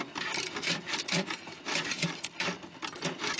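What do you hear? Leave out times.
Metal fire rake scraping and rattling over the grate bars in the firebox of a miniature Foster steam traction engine: a dense, unbroken run of quick metallic scrapes and clinks as the fire is raked through.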